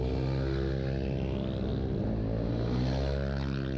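Modified scooter engine running under way at steady speed. Its pitch wavers slightly around the middle.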